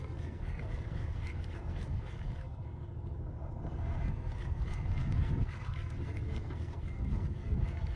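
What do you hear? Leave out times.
A fishing boat's engine running steadily at an even speed: a constant low drone with a steady hum.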